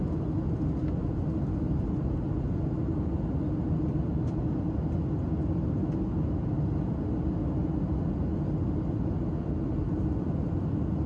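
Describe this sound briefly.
Steady cabin noise inside a Boeing 737-700 on approach: the even rush of airflow and the hum of its CFM56-7B turbofan engines, with a low, unchanging drone.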